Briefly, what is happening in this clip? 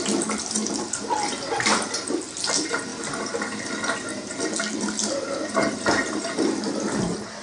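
Water running from a tap into a sink, splashing unevenly.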